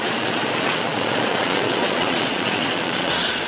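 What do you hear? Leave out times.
Empty intermodal container flat wagons of a freight train rolling past at low speed, their wheels clattering steadily over rail joints and pointwork.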